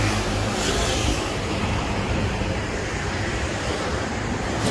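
Road traffic passing below: a motor vehicle's engine hum and tyre rush, loudest about a second in, over a steady traffic noise.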